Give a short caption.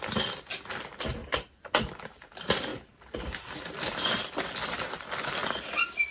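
LEGO bricks clicking and rattling as they are handled and fitted together: a busy string of irregular small plastic clicks, with a couple of louder knocks.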